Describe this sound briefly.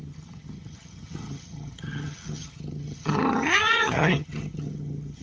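Domestic cat purring steadily while being stroked, a low continuous rumble.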